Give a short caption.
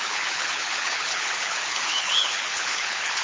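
Large congregation applauding, a steady dense clatter of many hands clapping.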